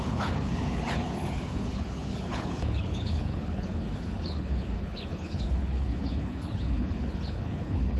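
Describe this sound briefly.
Steady low background rumble with small bird chirps scattered over it.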